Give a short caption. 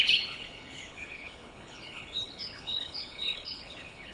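Several songbirds singing at once in woodland, their songs overlapping.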